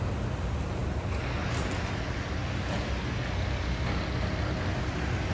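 Steady city street traffic noise from passing vehicles. A hiss grows stronger about a second in.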